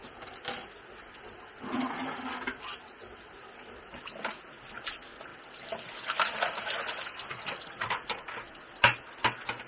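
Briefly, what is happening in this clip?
Water running from an outdoor tap and splashing into plastic basins, with many short knocks and rattles of plastic bowls and a plastic colander being handled.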